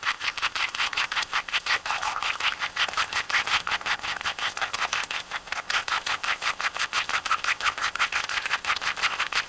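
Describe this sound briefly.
A fork whisking raw eggs in a carved wooden bowl: rapid, steady scraping strokes of the metal against the wood.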